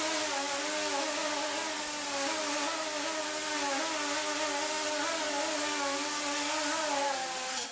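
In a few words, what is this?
propeller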